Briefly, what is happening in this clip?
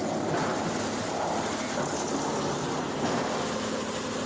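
Electric-driven industrial drum wood chipper running loud and steady with a low hum, chipping log sections fed in on its conveyor; the noise swells louder a few times as wood goes through.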